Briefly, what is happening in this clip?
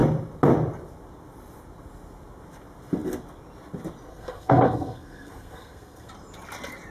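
Wooden boards and heavy rocks are set down and shifted on plywood sheets as weights on a canoe hull layout.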